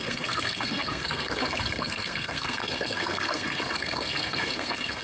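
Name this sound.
fountain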